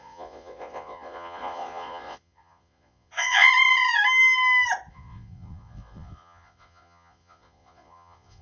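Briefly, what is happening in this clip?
A flock of chickens clucking and calling over one another for most of the first two-thirds.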